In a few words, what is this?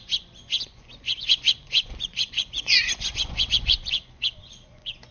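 songbirds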